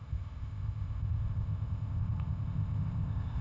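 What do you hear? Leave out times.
BMW E34 driving along town streets, heard as a steady low rumble of engine and road noise with wind noise on the car-mounted camera.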